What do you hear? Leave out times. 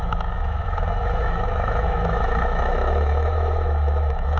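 KTM 525 EXC single-cylinder four-stroke enduro motorcycle engine running hard off-road, its note rising and falling as the throttle opens and closes.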